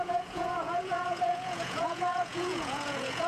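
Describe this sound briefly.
A single voice chanting in long phrases on a nearly steady pitch, the notes bending at the ends of phrases, in the manner of a Hawaiian oli.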